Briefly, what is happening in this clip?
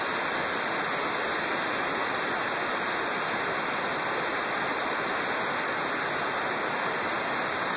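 Steady rushing wind noise on a motorcycle-mounted camera's microphone while riding, with no distinct engine note.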